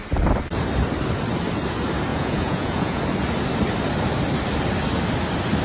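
Muddy flash-flood water rushing in a steady, noisy rush. About half a second in, the sound switches abruptly from a gustier rush to a steadier, even hiss of flowing water.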